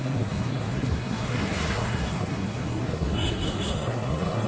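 Street traffic noise: a steady rumble of road vehicles, swelling as one passes about two seconds in, with a brief high-pitched tone a little after three seconds in.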